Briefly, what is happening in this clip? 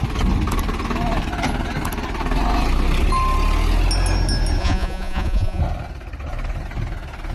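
Sonalika DI-750 III RX tractor's diesel engine running under load, pulling a loaded trolley through soft ploughed soil.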